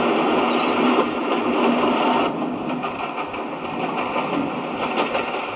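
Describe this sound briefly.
British Rail Class 50 diesel locomotive, with its English Electric 16-cylinder engine, running past close by, loud.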